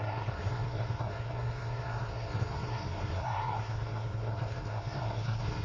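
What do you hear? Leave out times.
Engines of several combine harvesters in a demolition derby running steadily together, with voices and shouts rising over them a few times.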